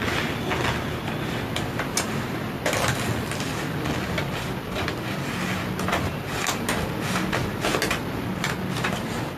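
Scissors snipping through a stiff paper pattern and the cut paper pieces rustling as they are handled, in irregular sharp clicks and crinkles, the loudest click about two-thirds of the way in.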